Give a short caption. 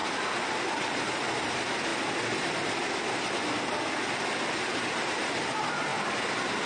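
Steady rush of water running down water slides and splashing into a pool.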